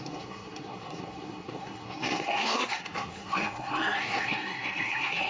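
Radio-controlled basher truck driving out of a rocky creek: a steady rush at first, then knocks and rattles of the chassis over rocks about halfway in, and a rising, wavering whine of its motor as the throttle works.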